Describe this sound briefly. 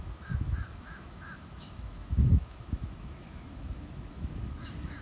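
A bird calling in two short runs of three or four quick, evenly spaced calls.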